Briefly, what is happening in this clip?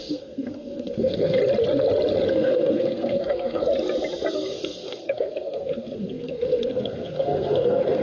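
Scuba diver breathing through a regulator underwater.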